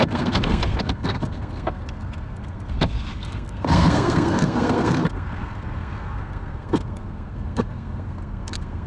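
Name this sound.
winch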